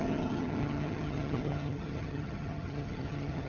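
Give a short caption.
Car engine accelerating, heard from inside a car cabin.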